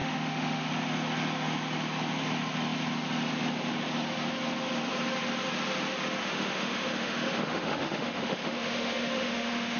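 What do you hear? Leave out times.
The six-cylinder Volvo diesel engine of a 135 kVA three-phase generator set starting from its control panel.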